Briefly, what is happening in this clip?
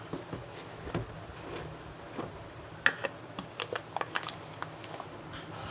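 Two-part epoxy being mixed by hand.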